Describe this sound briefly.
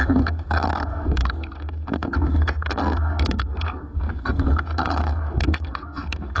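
Single racing scull being rowed at a steady pace, heard from inside the boat.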